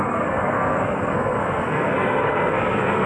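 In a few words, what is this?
airplane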